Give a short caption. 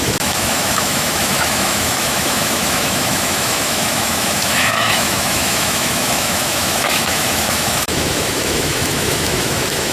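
Steady rushing of river water.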